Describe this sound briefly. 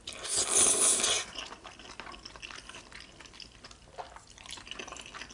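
Close-miked eating of clam noodle soup.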